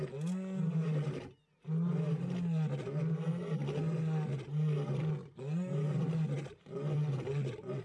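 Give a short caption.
Several male lions roaring together in chorus.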